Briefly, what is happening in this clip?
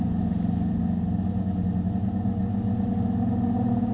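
Quadcopter's electric motors and propellers running in flight, heard up close from the camera on the drone.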